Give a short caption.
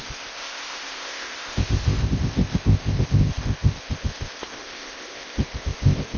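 Steady hiss of wind and road noise from a Honda Gold Wing motorcycle riding a dirt road.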